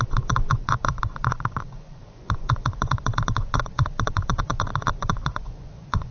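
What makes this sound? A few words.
clicking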